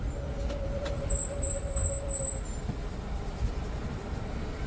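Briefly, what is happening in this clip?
Bus running with a steady low rumble of engine and road noise.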